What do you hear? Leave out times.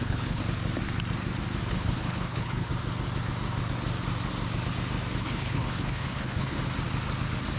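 A 300cc two-stroke dirt bike engine running steadily at low revs, with a steady hiss over it.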